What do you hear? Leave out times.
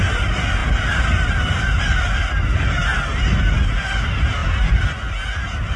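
A large colony of black-tailed gulls calling all at once in a dense, continuous chorus, over a low rumble.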